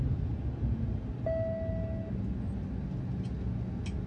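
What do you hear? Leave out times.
Steady low drone of a Dash 8-100's twin turboprop engines and propellers, heard in the cabin.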